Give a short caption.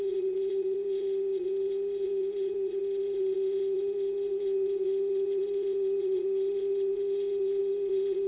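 A steady humming tone at one pitch with faint overtones, heard aboard a sounding rocket payload near apogee.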